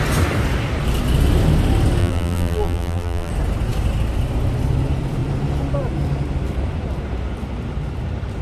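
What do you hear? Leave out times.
City road traffic heard from the sidewalk.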